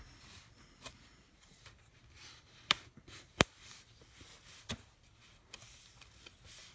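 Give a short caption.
Plastic snap clips of a Lenovo IdeaPad Flex 5 Chromebook's bottom case clicking and snapping as the cover is pried off by hand along the seam.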